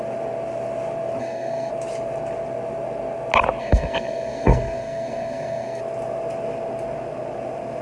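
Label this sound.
knocks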